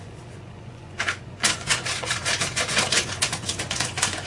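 Paper packet of pudding powder crinkling and rustling as it is shaken out over a mixing bowl: quiet at first, then from about a second and a half in a fast run of sharp crackles and taps.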